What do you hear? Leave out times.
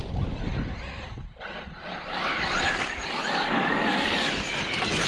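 Losi 5ive-B 1/5-scale RC buggy's brushless electric motor whining as it speeds up and lets off, over the crunch of its tyres on sand and gravel.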